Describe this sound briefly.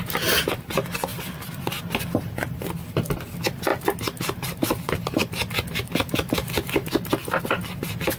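Ink blending tool dabbed and rubbed along the edges of a cardstock card.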